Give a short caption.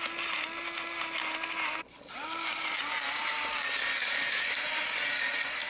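Electric salt and pepper grinder, its small motor whirring with a gritty grinding hiss over it. Two runs.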